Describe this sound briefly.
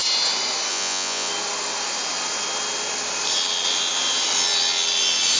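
Ridgid benchtop table saw running while its blade cuts an engineered hardwood flooring plank in three passes.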